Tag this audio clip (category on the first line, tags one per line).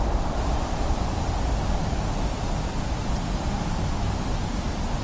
Soundscapes > Nature
natural-soundscape
raspberry-pi
field-recording
data-to-sound
sound-installation
Dendrophone
artistic-intervention
modified-soundscape
nature
soundscape
weather-data
phenological-recording
alice-holt-forest